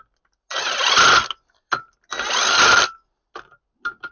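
Cordless impact wrench, set to a low power setting, hammering in the bolts that fasten a new brake disc to an MG Midget hub. It runs in two bursts of about a second each, each growing loudest near its end as the bolt seats, followed by a few light clicks.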